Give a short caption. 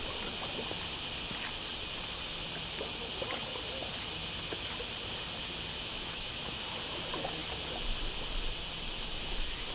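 Small waves lapping and trickling against the shore, with scattered light splashes, over a steady high-pitched hiss.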